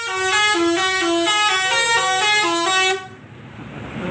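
A tour bus's Basuri telolet horn plays a quick tune of short, stepping notes, then cuts off abruptly about three seconds in. Near the end, the bus rumbles past at close range.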